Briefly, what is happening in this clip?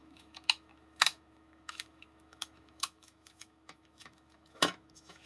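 Sharp clicks and taps of a small plastic handheld tape dispenser and paper being handled: tape pulled out and cut on the dispenser. About a dozen separate clicks.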